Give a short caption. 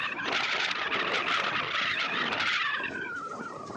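Paharia Express passenger train running on the rails, a steady rumble and rattle with many small clicks.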